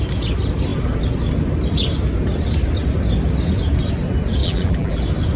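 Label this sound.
bird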